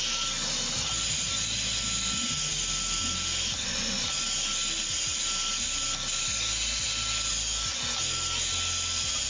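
Revlon One-Step hot-air brush dryer blowing steadily on its drying setting, not the cool setting: a continuous airy hiss with a faint steady whine. It is not really loud.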